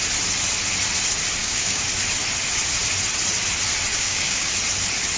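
Steady, even hiss with a low hum underneath, unchanging throughout, with no distinct sounds standing out.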